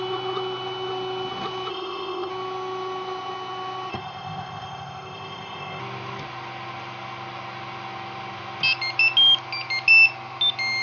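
CTC dual-extruder 3D printer, a Makerbot Replicator Dual clone, running with its motors whining in several steady tones that change about four and six and a half seconds in. Near the end its buzzer plays a short tune of beeps at different pitches, the signal that the print has finished.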